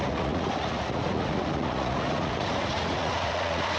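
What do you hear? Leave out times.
AS332 Super Puma helicopter running as it moves past close to the ground, a steady rush of rotor and turbine noise mixed with wind buffeting the microphone.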